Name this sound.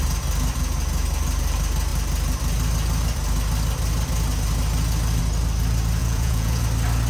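car engine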